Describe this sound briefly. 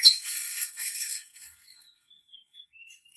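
Oriental magpie-robin singing.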